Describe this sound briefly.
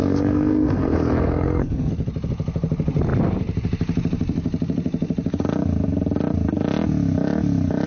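KTM Duke 125's single-cylinder four-stroke engine through a RadicalRacing aftermarket exhaust, heard from the bike.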